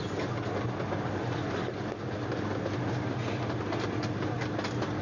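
A moving vehicle heard from on board: a steady rumble and hum with irregular sharp clicks and rattles.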